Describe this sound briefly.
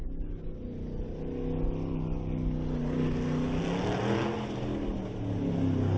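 Chevy mud truck's engine revving hard as it churns through a mud pit.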